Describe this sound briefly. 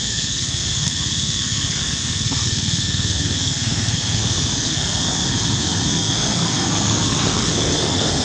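Steady, loud, high-pitched drone of insects.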